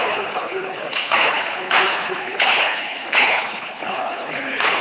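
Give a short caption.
Badminton rally.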